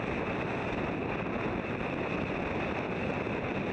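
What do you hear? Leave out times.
Strong wind buffeting the microphone in a steady loud rush, mixed with the wash of choppy water and spray from a boat under way at sea.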